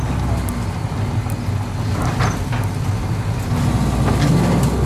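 A coach's engine running steadily under way, with low road rumble and a few faint rattles.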